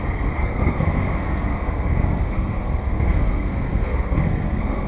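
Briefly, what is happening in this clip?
Tractor engines running steadily: a John Deere 318 garden tractor and a Ford 3000 loader tractor, with a faint wavering whine over the low engine noise.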